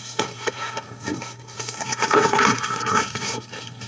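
Trading card pack wrapper being torn open and crinkled in the hands: faint scattered crackles, with the loudest rustle a little past two seconds in.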